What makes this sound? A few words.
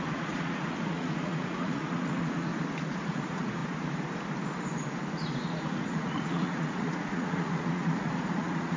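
ambience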